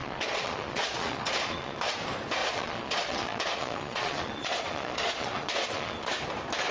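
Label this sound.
footsteps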